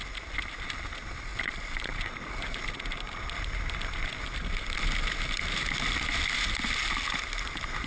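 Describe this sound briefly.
Sled sliding fast down a packed-snow trail: a steady hiss and scrape of the sled on the snow, mixed with wind rushing over the microphone.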